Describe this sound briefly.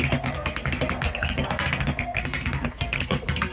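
Fast typing on a GMMK Pro mechanical keyboard fitted with Alpaca linear switches, PBT keycaps, Goat-lubed stabilizers and PE foam plus plate foam.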